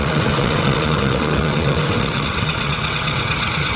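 1965 Volkswagen Beetle's freshly rebuilt 1641cc air-cooled flat-four engine running steadily as the car drives slowly forward.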